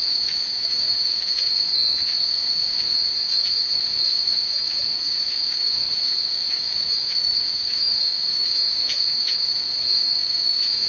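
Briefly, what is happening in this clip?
Many Japanese wind chimes (fūrin) tinkling now and then, light scattered rings, over a steady high-pitched whine that runs unchanged throughout.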